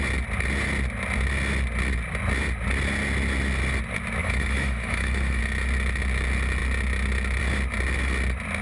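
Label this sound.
kart engine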